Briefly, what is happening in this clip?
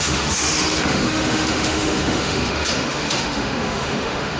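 Steady running noise of a paper-straw packaging machine, with scattered clicks and crinkles from a plastic-film bag of straws being handled.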